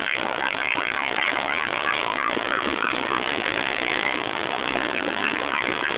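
A harrier hound and a pitbull mix at play, with a quick run of short, high sounds, several a second, that thins out and fades toward the end.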